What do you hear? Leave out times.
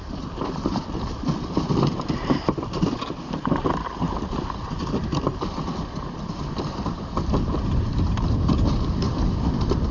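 Risdon Euro Spring dog sled running over packed snow: a steady scraping hiss from the runners with many small knocks and rattles from the sled and the dogs' feet.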